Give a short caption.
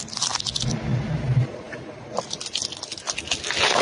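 A car tyre rolling over and crushing pine cones, with dry crunching and cracking in several bursts and scattered sharp snaps between them as the scales break.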